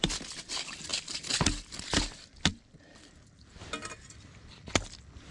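A run of sharp knocks, about five, as a freshly caught whitefish is bashed on the head on the ice to stun it before unhooking; some blows miss the fish and strike the ice.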